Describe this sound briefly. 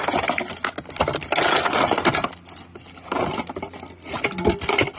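Hands rummaging through a box of small plastic toys and paper. The pieces rattle and clink against each other, with some paper rustling, in several spells of handling.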